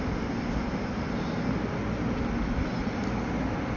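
Steady low background rumble, with one faint click about three seconds in.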